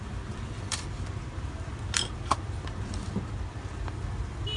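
Rifle scope and its packaging handled by hand: a few sharp clicks and rustles, about one, two and two and a half seconds in, over a steady low hum.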